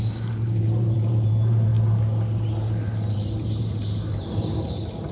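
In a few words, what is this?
insects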